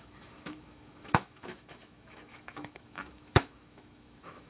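Handling noise: scattered light clicks and knocks, two sharper ones about a second in and near three and a half seconds in, over a faint steady hum.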